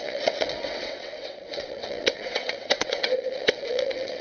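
Airsoft guns firing in an indoor game hall: irregular sharp cracks of shots, a few louder than the rest, over a steady mechanical drone.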